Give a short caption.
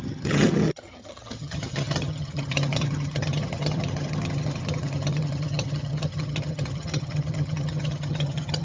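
Motorcycle engine.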